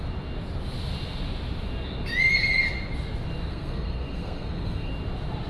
台灣高鐵台中站, Taiwan - Station hall
at the Station hall